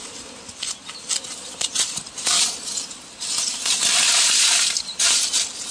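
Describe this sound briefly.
Dry leaves and moss rustling.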